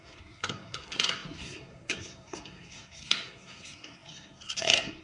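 Metal hand whisk stirring curd in a steel pot, its wires tapping and scraping against the pot in irregular clicks, with a slightly longer, louder scrape near the end.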